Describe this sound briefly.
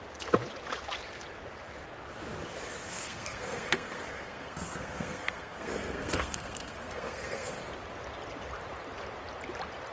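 River water running.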